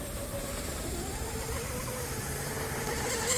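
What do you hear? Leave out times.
Twin Leopard 4082 1600kv brushless motors of a 34-inch RC hydroplane whining at near full throttle, the pitch rising and falling as the boat laps the pond and turns.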